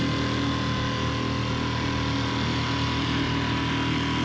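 Small outboard motor on an inflatable dinghy running steadily at constant speed under way, with the rush of water from its wake.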